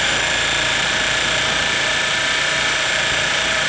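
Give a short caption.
Radio-controlled helicopter's motor and rotor running steadily in flight, heard close up from a camera carried aboard: a loud, unbroken high-pitched whine made of several steady tones.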